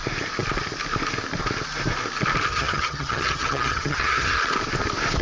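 Paintball markers firing in rapid, irregular pops, loudest about four and a half seconds in.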